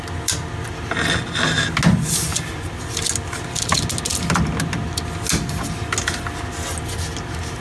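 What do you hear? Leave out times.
Pliers clinking against a spring band clamp as the drain hose is worked onto the washing machine's drain pump housing. Irregular light metallic clicks with a few sharper knocks, over a low steady hum.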